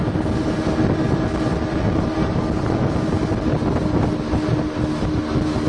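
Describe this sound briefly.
Motorboat engine running steadily under way, with wind and water rush.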